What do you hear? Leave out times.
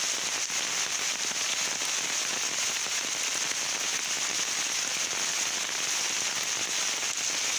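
Steady rain falling, a continuous hiss with no words.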